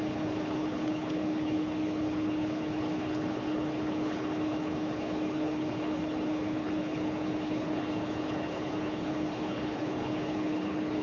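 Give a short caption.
Steady cabin noise of a Boeing 747-400 taxiing, its turbofan engines at low power: an even rush with one strong, unchanging hum.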